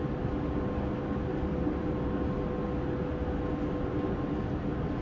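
Tobu 30000 series electric train with Hitachi IGBT-VVVF control, heard from inside the passenger car while running: a steady rumble of wheels and car body with a steady whine on top, not changing in pitch.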